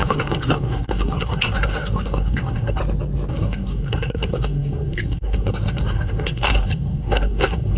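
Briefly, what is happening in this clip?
Close-miked mouth sounds of a person eating chicken feet curry with rice: wet chewing and biting with many small sharp clicks and crunches, over a steady low hum.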